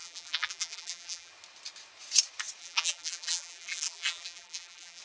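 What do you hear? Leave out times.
Small sheet of origami paper being folded and pinched by hand: faint, irregular crisp crackles and ticks as the creases are pressed.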